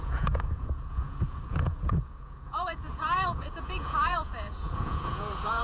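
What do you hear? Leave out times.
Motorboat running at speed, with a steady engine and hull rumble and wind buffeting the microphone.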